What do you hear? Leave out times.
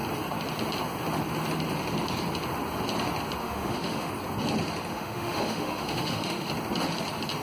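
Inside a Volvo B9SALF low-floor city bus under way: the drone of its rear-mounted Volvo D9A six-cylinder diesel mixed with road noise.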